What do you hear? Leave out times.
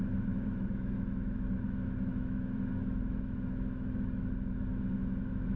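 Cessna TTx's turbocharged six-cylinder Continental TSIO-550 engine and propeller at takeoff power, heard from inside the cockpit as a loud, steady drone through the takeoff run and climb-out.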